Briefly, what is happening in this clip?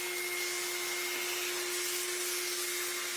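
A steady machine hum with an airy hiss, like a fan or blower running: one constant low tone that does not change.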